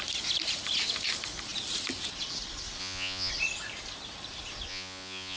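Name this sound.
hands kneading meat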